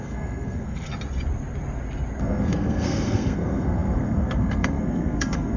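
A few faint clicks and scrapes as a screwdriver turns a screw into a metal license plate bracket, over a steady low rumble that gets louder about two seconds in.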